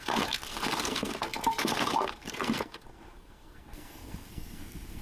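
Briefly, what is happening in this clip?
Split firewood pieces knocking and clattering as they are handled and stacked.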